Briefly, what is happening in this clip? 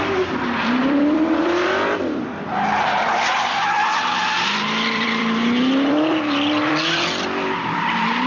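Chevy LS1 V8 swapped into a BMW E36 drift car, tuned to about 600 hp, revving over and over.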